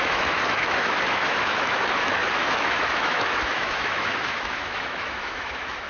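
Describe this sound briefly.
Audience applauding.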